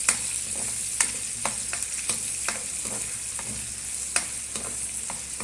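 Sliced onions sizzling in hot oil in a wok as they are browned, with a steady hiss. A spatula stirs them, tapping and scraping the pan in irregular clicks about twice a second.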